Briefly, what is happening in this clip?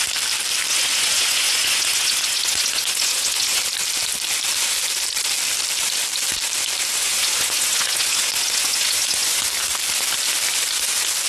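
An egg frying in a hot pan: a steady high sizzle with frequent small pops and crackles of spitting fat.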